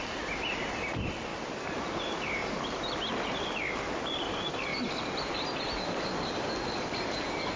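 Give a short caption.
Birds chirping over a steady outdoor background.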